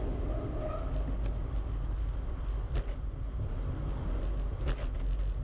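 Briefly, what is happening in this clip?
Steady rumble of wind and road noise on a bicycle rider's camera microphone while riding.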